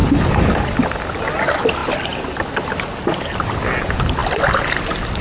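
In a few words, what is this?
fishing reel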